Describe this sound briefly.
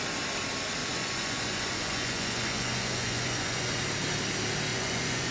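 ABT-tuned Audi SQ7's V8 at full throttle on a chassis dynamometer during a top-speed run. A steady, dense rush of engine, tyre and roller noise, with a whine that climbs slowly in pitch as the speed rises.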